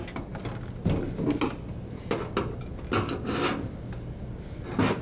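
A few faint, scattered clicks and taps from the handling of a plastic refrigerator evaporator cover being pressed into place, and a nut driver being set to its screw, against near silence.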